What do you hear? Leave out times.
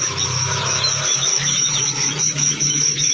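Steady high-pitched insect trill like a cricket's.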